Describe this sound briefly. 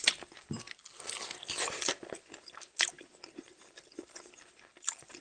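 Close-miked chewing and biting of sauce-glazed chicken wings: wet mouth sounds and many sharp crackles as the meat is bitten and pulled from the bone.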